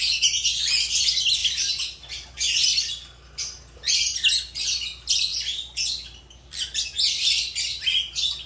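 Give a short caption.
Fischer's lovebirds chattering: dense, shrill chirps and squawks in bursts separated by brief pauses.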